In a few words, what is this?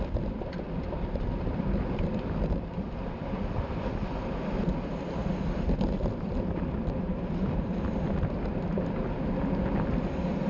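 wind noise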